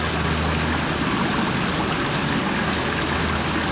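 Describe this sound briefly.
A stream's running water, a steady rushing, with a low rumble coming and going underneath.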